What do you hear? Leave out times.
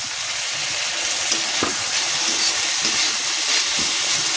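Shredded cabbage sizzling as it is stir-fried with carrots, peas and capsicum in a metal kadai, a metal spatula scraping and clicking against the pan.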